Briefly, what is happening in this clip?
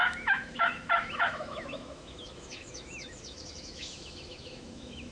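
Turkey yelping: three runs of evenly spaced, repeated notes.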